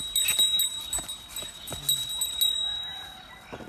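A bell on a Hallikar bull's neck jingling in several quick strikes as the animal is handled at its head. Each strike leaves a steady high ring, and the ringing fades out near the end.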